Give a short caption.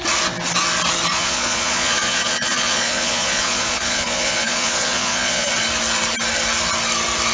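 Pressure washer running, its water jet blasting against a painted wooden board.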